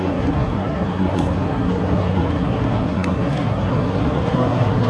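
Steady low mechanical hum with a hiss over it, unchanging throughout, with a faint click about three seconds in.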